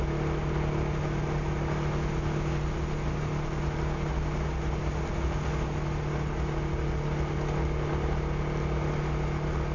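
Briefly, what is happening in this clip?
Honda PCX160 scooter's single-cylinder engine running steadily on the move.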